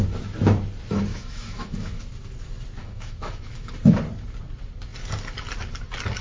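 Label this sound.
plastic bag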